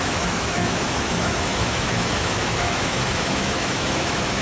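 Waterfall cascading down over rocks in several streams: a loud, steady rush of falling water.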